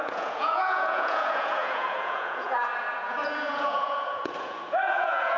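Voices echoing in a large wood-floored sports hall, with a few sharp knocks or thuds a second or so apart.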